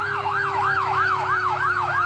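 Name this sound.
siren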